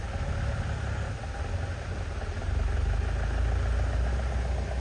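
Engines of Mahindra off-road jeeps running at low revs as they crawl up a rough trail, a steady low rumble that grows louder about two seconds in.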